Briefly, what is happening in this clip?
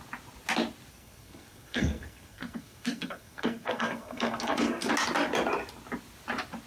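Small plastic toy cars clicking and clattering against the plastic VTech Park & Learn Deluxe Garage as they are handled and set on its levels, in irregular clusters of sharp clacks.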